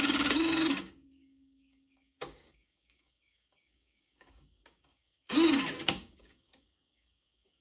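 Battery-powered hydraulic crimper's motor and pump running steadily as the ram presses a copper lug onto a battery cable, stopping abruptly about a second in, followed by a click. About five and a half seconds in, a second short burst from the tool falls in pitch, with a sharp click.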